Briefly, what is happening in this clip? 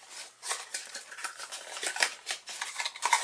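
Hands handling a cardboard product box and its packaging.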